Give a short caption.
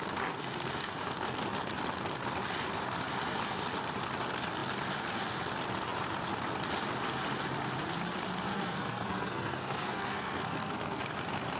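Vintage front-engine dragster engines running on nitro at a steady idle, the loud uneven 'cackle' of a Cackle-Fest.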